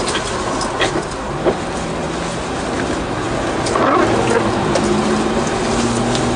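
Car moving slowly on a snowy road: a low, steady engine hum with faint clicks, and one brief louder sound about three and a half seconds in.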